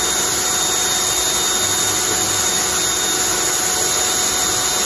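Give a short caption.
Cordless drill running at a steady speed, spinning a homemade plywood centrifuge rotor: an even motor whine over a steady hiss, with no change in speed.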